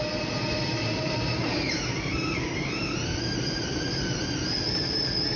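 Electric drive motor of a battery-powered kids' ride-on toy motorcycle whining as it runs; its pitch dips briefly about two seconds in, then rises and holds steady.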